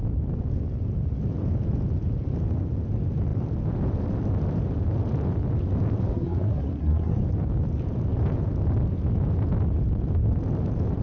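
Cessna 208 Caravan's Pratt & Whitney PT6A turboprop running at taxi power, mixed with heavy wind buffeting the microphone. Loud, steady rumble throughout.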